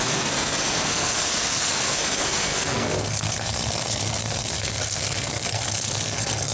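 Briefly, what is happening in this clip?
Top Fuel dragsters' supercharged nitromethane-burning V8 engines running loud at the drag strip.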